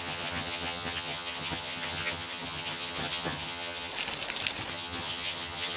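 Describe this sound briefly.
Steady rain.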